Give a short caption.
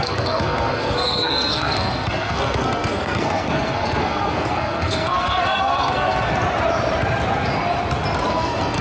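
A basketball game on a hardwood court in a large, echoing gym: a ball being dribbled, shoes squeaking in short high chirps, and players and spectators calling out.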